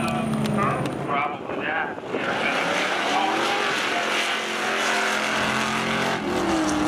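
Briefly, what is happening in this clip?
Street cars' engines at full throttle in a drag race, their pitch climbing through each gear and dropping at the shifts, again and again.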